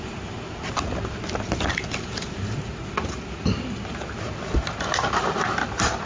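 Clear plastic packaging handled by hand: irregular clicks, taps and crinkles as the case is opened and the microphone is pulled from its plastic tray, with the sharpest click about six seconds in.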